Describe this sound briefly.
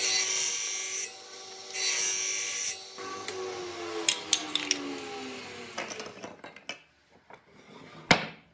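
A woodworking machine's motor runs steadily.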